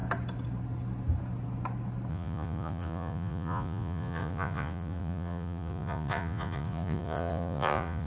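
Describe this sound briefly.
A small ball running down a wooden roller coaster's zig-zag ramps on a timed run.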